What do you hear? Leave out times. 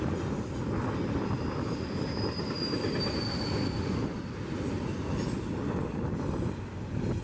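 Double-stack intermodal train's well cars rolling past on curved track: a steady rumble and clatter of steel wheels on rail.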